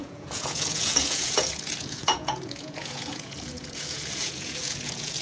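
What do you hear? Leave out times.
Clear plastic piping bag filled with whipped cream crinkling and rustling as it is handled and twisted.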